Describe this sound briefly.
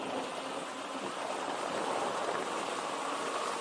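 Steady rush of wind over the microphone and tyre noise from an e-bike riding at speed, with a faint whine from its 2000 W rear hub motor.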